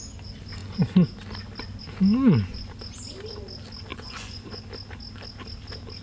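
A cricket chirping steadily in an even, fast pulse, under a man chewing a mouthful of food. Twice, about one and two and a half seconds in, he gives a short hum whose pitch rises and falls, the loudest sounds here.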